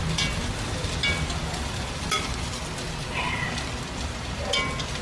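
Chicken and marinade sizzling steadily in a cast-iron Dutch oven. Metal tongs click sharply against the pot four times as the chicken pieces are set down on the rice.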